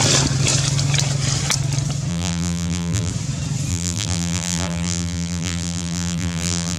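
A steady low motor hum under a hiss, with a few sharp clicks.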